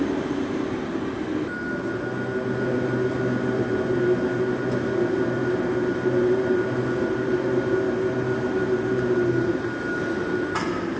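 WMW BMT 130 CNC horizontal boring machine running with its spindle turning: a steady mechanical hum. A thin high whine and a lower drone come in about one and a half seconds in and stop near the end with a click.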